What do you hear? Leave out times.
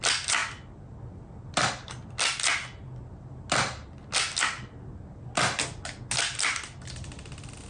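Tokyo Marui AutoMag III airsoft pistol firing shot after shot at a target.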